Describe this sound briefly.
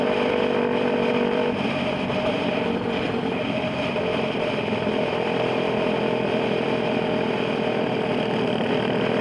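Motorcycle engine running at cruising speed, heard from on the bike itself, with wind and road noise.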